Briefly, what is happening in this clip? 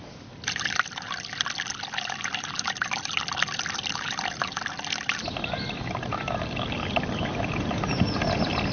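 Shallow stream water running, trickling and gurgling over mossy stones and dead leaves.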